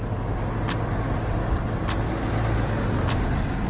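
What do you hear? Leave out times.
Pickup truck towing a camper trailer crawling over a rocky dirt track, its low engine rumble slowly growing louder as it nears.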